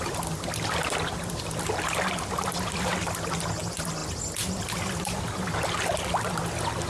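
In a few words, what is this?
water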